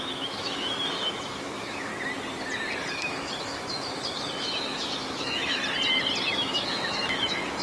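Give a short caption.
Outdoor ambience of small birds chirping and trilling steadily, over a faint steady low hum.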